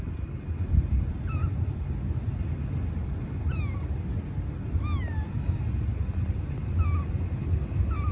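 Young kitten meowing for its mother: five short, high-pitched cries that fall in pitch, spaced one to two seconds apart, the middle one longest. A steady low rumble runs underneath.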